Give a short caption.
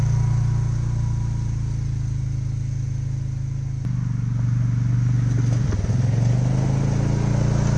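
Food sizzling in a frying pan on a small wood stove.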